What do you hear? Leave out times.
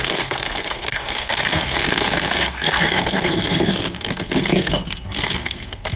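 Clear plastic LEGO parts bag crinkling and tearing as hands pull it open.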